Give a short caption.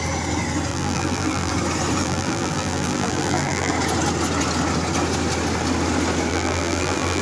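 Rice combine harvester running under load while cutting and threshing rice, a steady heavy engine hum with dense mechanical clatter.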